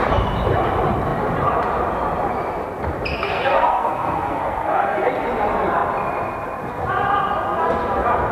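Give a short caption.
Several badminton games in a large sports hall: frequent sharp hits of rackets on shuttlecocks and players' footfalls on the wooden court, over continuous chatter of voices.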